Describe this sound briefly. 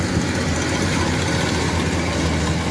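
Kubota DC105X combine harvester's diesel engine running steadily as the machine drives close by, harvesting rice.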